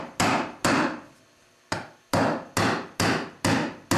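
Hammer driving nails into a western red cedar birdhouse kit, sharp ringing blows about two a second: three strikes, a pause of about a second, then a steady run of strikes.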